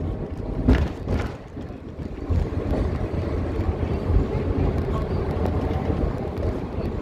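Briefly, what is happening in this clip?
Hong Kong double-decker tram heard from on board, running along its tracks with a steady low rumble and wind on the microphone.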